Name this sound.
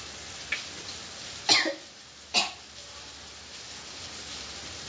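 cough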